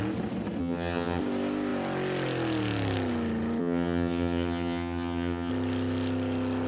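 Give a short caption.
Car engine accelerating hard, revs climbing and dropping with each gear change.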